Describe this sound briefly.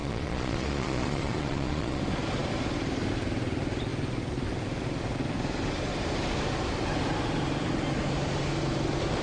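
Motorcycle engine running steadily as the bike rides slowly through traffic, under a constant rush of wind and road noise on the camera microphone.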